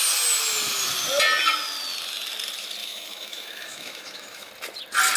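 Handheld electric power tool running with a high whine, then switched off and winding down, its pitch falling over about two seconds as the noise fades.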